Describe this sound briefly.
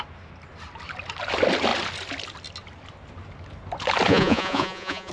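Water sloshing and splashing around a kayak in a few short bursts.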